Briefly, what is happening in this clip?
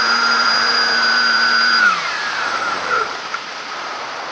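Radio-controlled model airplane's motor whining at a steady high pitch.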